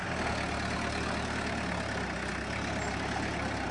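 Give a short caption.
Diesel engine of earthmoving machinery running steadily, its engine speed shifting up and down a few times.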